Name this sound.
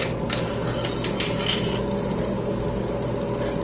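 jewellery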